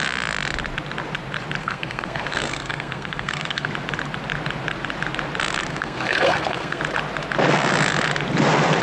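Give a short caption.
Underwater hydrophone recording of a baby sperm whale: a constant rapid clicking, its echolocation clicks.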